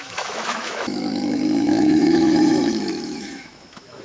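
A captured Nile crocodile growling: one deep, drawn-out growl of about two and a half seconds that starts abruptly about a second in and fades away.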